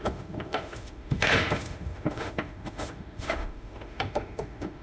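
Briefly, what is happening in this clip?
Flat-head screwdriver prying up the crimp tabs of a Myvi radiator's aluminium header, and the plastic end tank being worked loose: irregular sharp clicks and knocks of metal and plastic.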